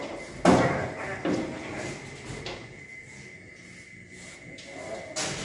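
Metal wire cages rattling and knocking as civets move about inside them: a sudden clatter about half a second in, then a few smaller knocks. A faint steady high whine runs underneath.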